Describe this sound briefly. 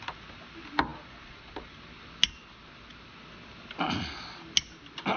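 Socket wrench and extension working on a belt tensioner mounting bolt: scattered sharp metallic clicks and clinks.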